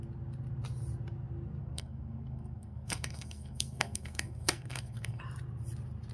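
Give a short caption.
Thin plastic protective film being peeled off the back of a new smartphone.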